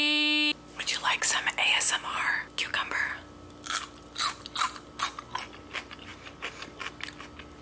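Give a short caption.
Close-up chewing of a mouthful of sushi right at the microphone, ASMR-style: wet mouth clicks and soft crunches, with a few louder bites.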